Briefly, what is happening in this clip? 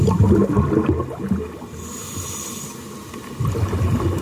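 Scuba diver breathing through a regulator underwater: a short hissing inhale.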